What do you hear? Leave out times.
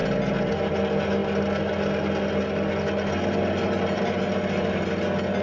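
Drill press motor running steadily as a small bit cuts into a steel plate.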